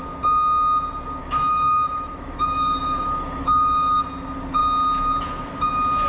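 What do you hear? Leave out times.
A farm machine's reversing alarm beeping steadily in an even rhythm over a running diesel engine.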